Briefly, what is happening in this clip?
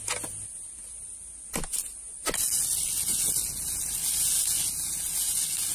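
A large knife chopping sticks on a wooden log.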